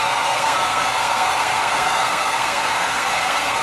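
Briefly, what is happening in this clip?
Handheld hair dryer running steadily, blowing on wet hair: an even rush of air with a faint steady motor whine.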